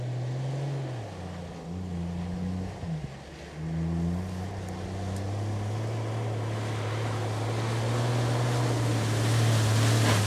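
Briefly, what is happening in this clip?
Engine of a four-wheel-drive pickup running steadily, getting louder as it approaches, its pitch dipping a couple of times.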